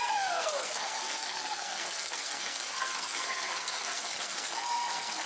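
Spectators in an ice rink shouting long drawn-out calls, a strong one at the start and another near the end, over a steady wash of crowd and skating noise.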